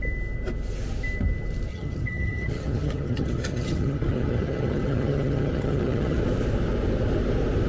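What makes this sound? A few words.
car chime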